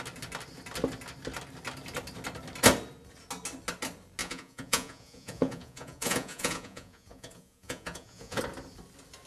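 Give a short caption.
Hand screwdriver backing sheet-metal screws out of a NuTone bathroom vent-fan's metal housing: small scraping and ticking as the screws turn, with a few sharp metallic clicks.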